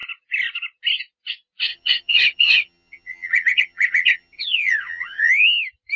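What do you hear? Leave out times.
Birds chirping and whistling.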